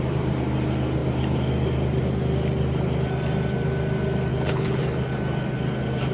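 A steady low machinery hum, with a few faint clicks and scrapes as the hanging beef is cut and handled.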